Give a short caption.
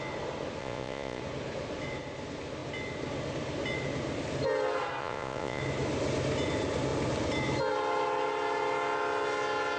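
Lead BC Rail GE C40-8M locomotive's air horn sounding the grade-crossing signal of long, long, short, long, over the rumble of the approaching diesel freight train.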